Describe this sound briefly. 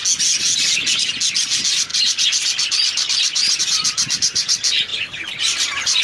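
A flock of small aviary birds chirping and chattering without pause in a dense, high-pitched twitter.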